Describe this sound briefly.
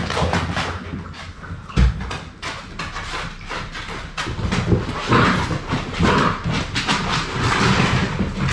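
Labrador Retriever puppies scampering about, their claws clicking on a hard floor, with scuffling on a blanket.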